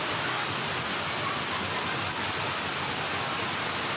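Steady rush of floodwater flowing over the ground.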